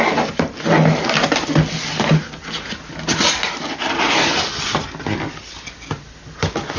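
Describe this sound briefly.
Cardboard packaging being handled: a box slid out of its sleeve and opened, with bursts of rubbing, scraping and rustling and a few sharp clicks and knocks.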